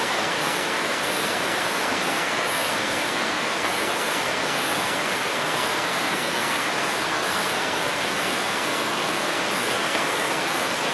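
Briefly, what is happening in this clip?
Night forest ambience: a steady rushing hiss, with insects chirping in a high, even pulse.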